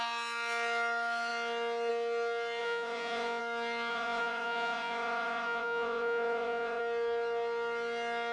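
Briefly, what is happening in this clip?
ACA P-50 rotating outdoor warning siren sounding a steady alert tone at full speed during a test. It grows louder and brighter as the horn swings toward the listener and eases off as it turns away.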